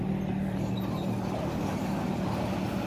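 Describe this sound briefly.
Road traffic noise from passing vehicles.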